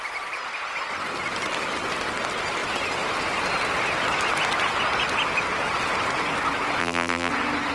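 A large flock of red knots calling in a dense chatter of many short chirps, growing louder as the flock lifts into the air, with a rushing noise filling in about a second in. A low steady tone comes in near the end.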